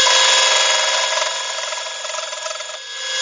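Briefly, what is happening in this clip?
Line boring machine cutting steel: the tool on the turning boring bar shaves the weld-built-up bore of a Caterpillar 637 hitch.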